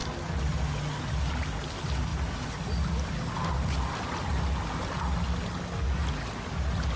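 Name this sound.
footsteps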